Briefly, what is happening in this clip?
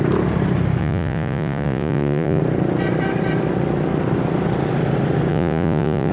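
Vehicle horns honking in street traffic.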